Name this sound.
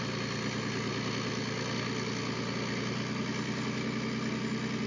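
tank engine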